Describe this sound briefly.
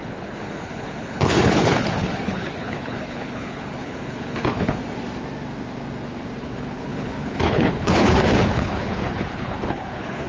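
Fireworks display.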